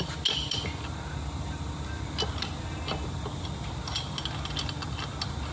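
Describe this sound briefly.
Metal parts of a clutch-type limited-slip differential carrier clinking and clicking as they are handled and taken apart by hand. The clicks are scattered and light.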